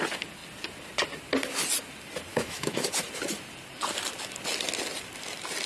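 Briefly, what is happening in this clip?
Packaging being handled: crinkling and rustling in bouts.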